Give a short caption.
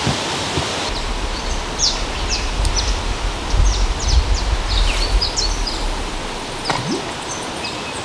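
Outdoor bush ambience: a steady hiss.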